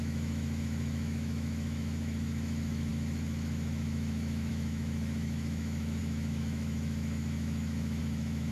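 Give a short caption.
Heavy diesel truck engine running steadily under load, heard from inside the cab while driving.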